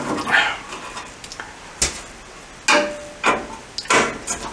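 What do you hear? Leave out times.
A screwdriver and metal parts clicking and scraping against a gas range's sheet-metal stovetop as a burner's spark igniter electrode is unscrewed and lifted out.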